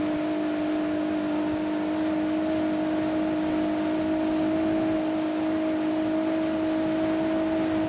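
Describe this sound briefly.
Motorboat under way at a steady cruising speed: an even engine hum holding two constant tones, under a loud rush of wind and water from the wake.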